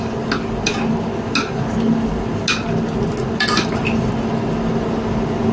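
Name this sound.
ladle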